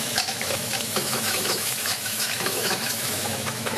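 Fresh mussels sizzling as they hit hot olive oil in a wok, with the shells clicking and clattering as more are dropped in by hand.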